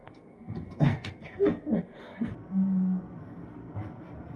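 A cat's claws scratching and clicking on a sisal scratching post as it clings and climbs, in a short cluster about a second in. There are a few brief voice sounds and a short held hum-like tone a little later.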